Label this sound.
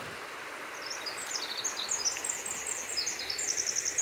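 songbird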